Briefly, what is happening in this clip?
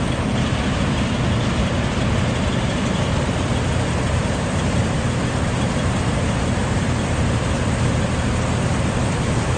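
A John Deere 9670 STS combine's diesel engine runs steadily with a constant low hum.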